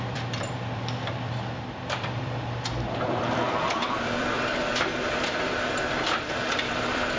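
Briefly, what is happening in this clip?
Steel knife blank clinking as it is handled and set on a surface grinder's chuck, over a steady hum.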